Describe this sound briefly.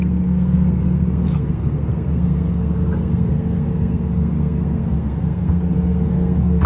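Steady diesel engine drone from a Kobelco excavator pulling a mud-stuck Toyota pickup free.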